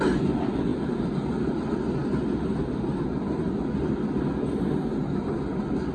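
Loaded open-top freight cars of a Union Pacific rock train rolling past, a steady rumble of steel wheels on rail. One sharp clank sounds less than half a second in.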